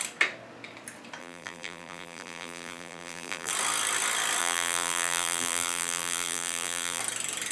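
Rear wheel with a gearless hub motor spinning freely, its freewheel pawls ratcheting. The ratcheting jumps to a fast, steady buzz about three and a half seconds in.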